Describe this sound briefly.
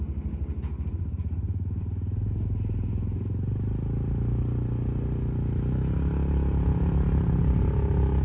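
A 2013 Yamaha Frontrunner 700 side-by-side UTV engine runs as the machine is driven slowly around, its pitch rising and falling with the throttle.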